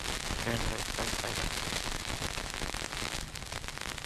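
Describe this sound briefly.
Dense, steady crackling noise from a faulty recording.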